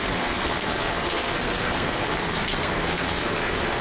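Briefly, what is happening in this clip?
Steady hiss of heavy rain, mixed with oil sizzling in a wok as battered banana pieces fry. Scattered short sharp pops through it.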